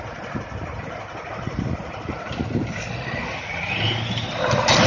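Heavy KamAZ diesel truck engine running, with a whine that rises in pitch over the second half and a short loud burst of noise near the end.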